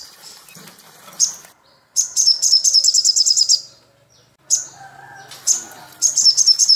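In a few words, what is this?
songbird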